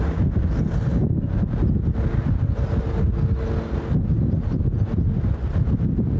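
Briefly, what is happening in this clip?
Wind buffeting the microphone, a loud, steady rumble.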